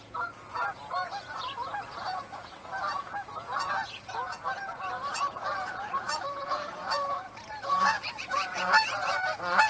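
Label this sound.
goose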